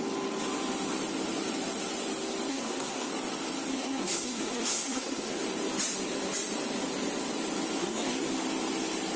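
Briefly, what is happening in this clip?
Plastic recycling machinery running steadily: a loud, even hiss over a steady hum.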